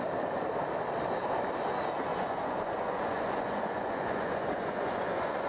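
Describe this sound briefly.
Freight train passing over a short steel girder bridge. A rising rumble.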